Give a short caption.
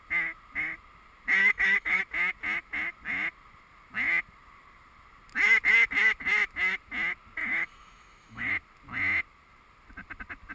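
Duck call blown in mallard-hen quacking sequences.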